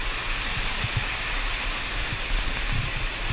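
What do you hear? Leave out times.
Underground river in a cave passage: a steady rush of flowing water, with irregular low thumps and knocks close by.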